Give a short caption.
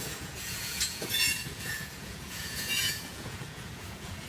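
Freight cars of a passing train rolling by with a steady low rumble, and several short, high-pitched wheel squeals along the way.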